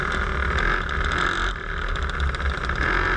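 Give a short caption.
Twin-engine dirt kart's engines running steadily, heard through a camera mounted on the kart, with a heavy low rumble underneath.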